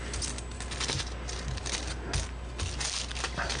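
Aluminium foil crinkling and crackling in irregular short ticks as fingers handle and fold it around a row of razor blades.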